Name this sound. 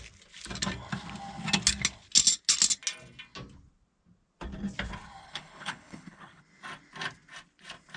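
pliers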